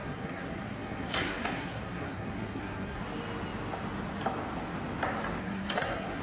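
String cutters snipping off the excess ends of ukulele strings at the headstock: several short, sharp clicks, two close together about a second in and another near the end, over a steady low hum.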